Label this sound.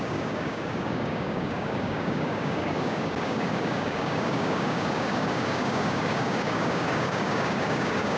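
ocean waves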